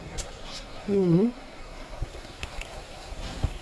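TIG welding arc on a steel electric-motor housing: a steady thin hum over a hiss, with scattered small crackles.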